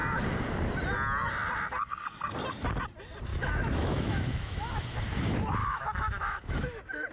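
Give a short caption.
Two teenage riders on a slingshot ride shrieking with laughter, their voices wavering and shaking, with wind rushing over the onboard camera's microphone.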